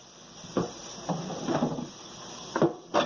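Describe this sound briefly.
Hot frying pan hissing and steaming as cold tap water runs onto it, with several knocks of the pan.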